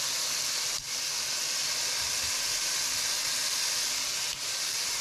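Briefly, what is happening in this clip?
Ground beef and diced vegetables sizzling steadily in a frying pan while a spatula stirs and scrapes through them.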